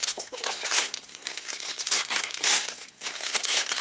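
Christmas wrapping paper being torn and crumpled by hand as a small gift is unwrapped, rustling and crinkling in irregular bursts.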